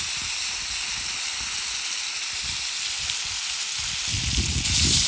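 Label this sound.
hiss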